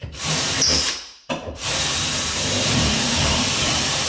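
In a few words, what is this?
cordless drill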